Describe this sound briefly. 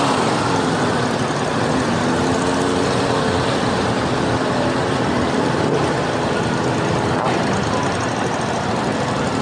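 Motorcycle engines running in a group ride.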